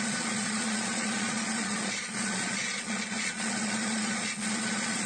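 Electric countertop blender running at top speed, a steady whirring hum as it purées a thin creamy sauce. Near the end the sound drops and changes.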